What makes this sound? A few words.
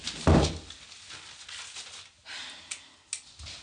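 sitting down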